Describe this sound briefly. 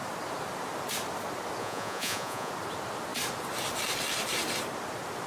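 Digging stick striking hard, dry, cracked soil to open a planting hole.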